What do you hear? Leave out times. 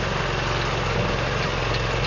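Small air-cooled gasoline engine mounted on a horse-drawn corn binder, running at a steady speed to drive the cutting mechanism as the machine moves through standing corn.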